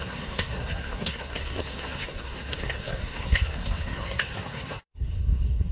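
Water pouring steadily from a pipe into a full basin, splashing and trickling. It cuts off abruptly about five seconds in, and a low rumble follows.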